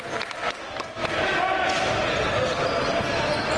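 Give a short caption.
Live sound of a basketball game in a large gym.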